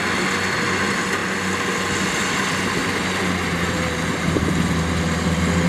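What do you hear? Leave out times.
Kubota DC-70 combine harvester's diesel engine running steadily under load while the machine cuts rice on its tracks through mud.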